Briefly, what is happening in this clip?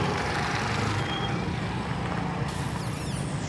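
Steady low hum of a vehicle engine running.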